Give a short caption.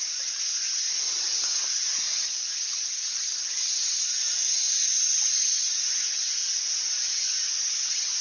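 A steady, high-pitched, hissing chorus of summer cicadas, with a few faint clicks and knocks.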